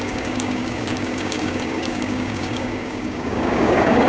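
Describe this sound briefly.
Metal lathe running.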